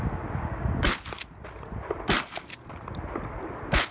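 Three shotgun shots fired in quick succession at a dove in flight, about a second and a quarter and then a second and a half apart.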